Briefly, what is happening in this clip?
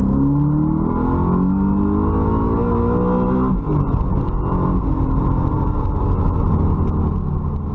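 Audi S8's twin-turbocharged 4.2 L 40-valve V8 on E85 accelerating hard under full throttle, heard from inside the cabin.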